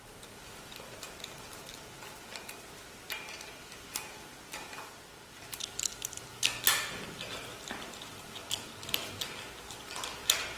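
Small metal parts and hand tools being handled while a tail rotor gearbox is fitted to an aluminium tail boom: scattered light clicks and taps of screws and a screwdriver on metal, busier in the second half, with sharper knocks about six and a half and ten and a half seconds in.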